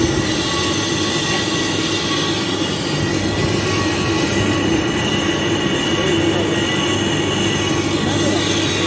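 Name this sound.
lathe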